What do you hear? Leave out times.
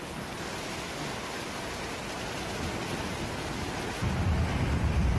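Heavy tropical-storm rain pouring down steadily and splashing onto a flooded concrete lane, an even hiss.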